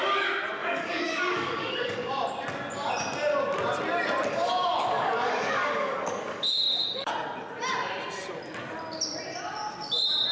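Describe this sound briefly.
Basketball bouncing on a hardwood gym floor during play, with spectators' and players' voices and shouts running throughout in a reverberant gym.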